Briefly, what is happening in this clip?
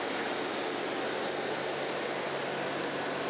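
A loud, steady mechanical drone with a low hum running under it.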